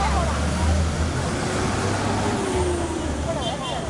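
Street ambience: a steady low rumble of road traffic under several people talking and chattering.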